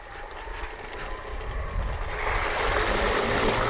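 Suzuki Van Van 125's small single-cylinder engine running as the motorcycle fords a river, with water splashing and rushing around it, the splashing getting much louder about two seconds in.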